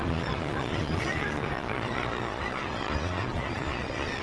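Seabird colony calling: many short, overlapping harsh calls, thickest from about a second in through the middle, over a steady low rumble.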